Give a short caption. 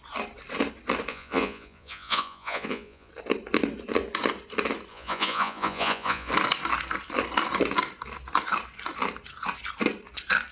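Hard clear ice being bitten and chewed close to the microphone: a dense, continuous run of sharp crunches and cracks, with a few brief lulls.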